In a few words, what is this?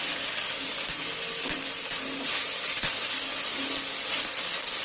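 frying food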